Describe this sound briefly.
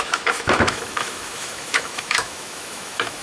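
Irregular light clicks and taps as hands handle and work on the black plastic housing of a JBL speaker dock during disassembly.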